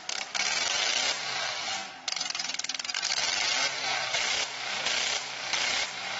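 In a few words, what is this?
car engine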